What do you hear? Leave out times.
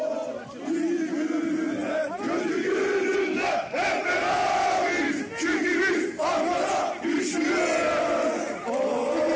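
A large crowd of football supporters chanting loudly in unison, the same sung phrases repeated over and over in a steady rhythm.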